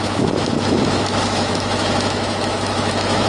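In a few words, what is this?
arc welding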